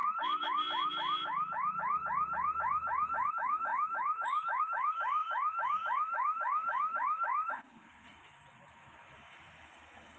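Electric warning siren at a railway level crossing, repeating a rising whoop about three and a half times a second, then cutting off suddenly about seven and a half seconds in. A quieter steady hiss follows.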